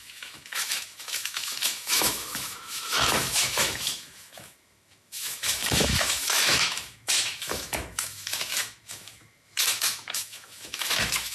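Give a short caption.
Scattered short knocks and clicks of handling and movement in a small room, irregular.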